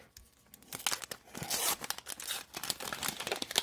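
A trading-card pack's wrapper torn open and crinkled by hand: after a short pause, a run of crackling and crinkling starts about a second in and carries on as the wrapper is peeled off the cards.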